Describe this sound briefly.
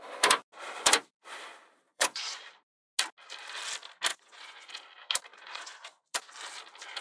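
Small magnetic balls clicking sharply as strips of them snap together.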